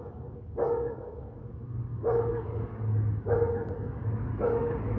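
An animal calling over and over, about five sharp calls a little over a second apart, each with a clear pitch. A steady low hum runs underneath and grows from about two seconds in.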